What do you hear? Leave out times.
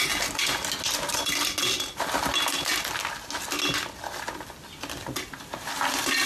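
Dried chillies being tipped and picked from a clear plastic tub into a glass jar: irregular light rattling, clicks and plastic handling noise.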